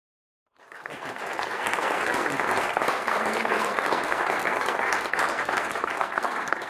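An audience clapping: the applause starts about half a second in, holds steady, and dies away near the end.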